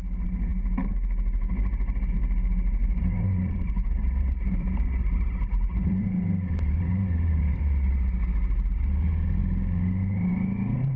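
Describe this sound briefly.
Motorcycle engine heard from a camera mounted on the bike while riding, running steadily with its note rising in a few short accelerations, over a constant rush of wind and road noise.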